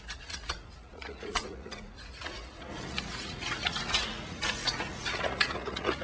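Irregular clicks and rubbing from objects being handled by hand, growing busier about two seconds in, over a low steady hum.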